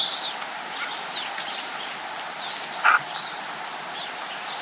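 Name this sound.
bird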